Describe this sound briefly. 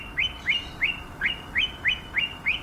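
Cucak ijo (greater green leafbird) singing in full voice.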